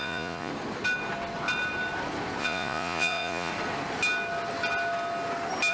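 Shay geared steam locomotive rolling slowly past at close range: irregular metallic clanks, each ringing on briefly, over a steady rumble, with a drawn-out squeal from wheels on rail through the middle.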